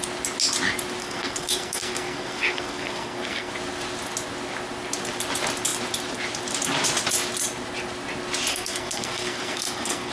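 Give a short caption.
A Schipperke and a black-and-tan puppy play-fighting over a fleece dog bed: irregular scuffling, scratching and light jingling, with occasional short dog sounds.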